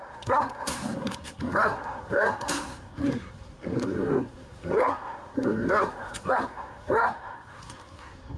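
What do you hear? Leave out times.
German shepherd barking at a cat: about a dozen short, sharp barks, singly and in quick pairs with irregular pauses between them.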